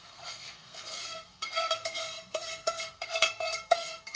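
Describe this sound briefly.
A metal spoon scraping and knocking against a frying pan and the rim of a stainless steel pot.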